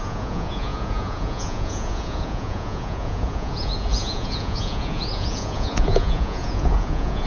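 Common kingfishers calling with short, high-pitched notes: a few single calls, then a rapid run of them in the middle. A steady low background noise lies underneath, and there is a single sharp click near the end.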